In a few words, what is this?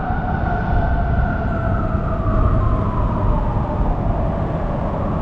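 siren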